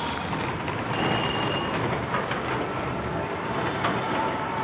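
Steady rushing noise of wind and road noise while riding a two-wheeler along a street, with no clear horn or voice.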